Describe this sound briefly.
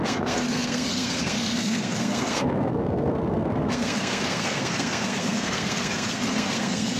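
A car driving steadily at road speed: an even rush of road and wind noise with a low engine hum.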